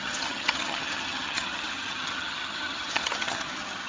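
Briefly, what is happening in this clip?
Pages of a paperback picture book being turned and pressed flat by hand: soft paper rustling with scattered light crackles and ticks.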